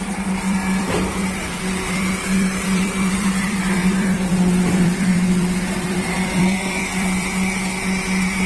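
Concrete-pour machinery running with a steady loud hum and a strong low drone: the concrete pump working, with poker vibrators buzzing in the fresh concrete.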